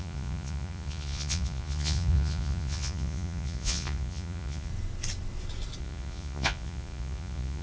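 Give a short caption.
Handmade paper flowers, made from book and magazine pages, rustling and clicking as they are handled and turned over on a table.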